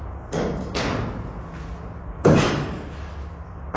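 A series of loud, sudden bangs, like slams or heavy knocks, each trailing off in a short echo. The loudest comes about two and a half seconds in, and two more follow close together near the end.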